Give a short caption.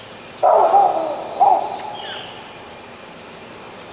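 A series of short, sharp animal calls or barks.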